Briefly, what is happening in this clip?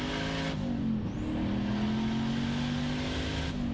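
Turbocharged LS V8 pulling hard through a gear change, heard from inside the car.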